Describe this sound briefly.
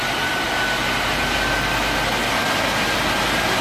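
Articulated lorry wading slowly through deep floodwater: a steady rush of surging, splashing water with the truck's diesel engine humming low underneath.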